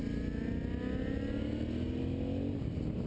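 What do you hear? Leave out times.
Motorcycle engine running under way on a winding road, its note rising and falling with the throttle.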